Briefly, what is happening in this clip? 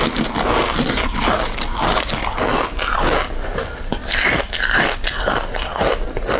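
Ice chips coated in powdered milk being bitten and chewed, a dense, continuous run of crisp cracks and crunches.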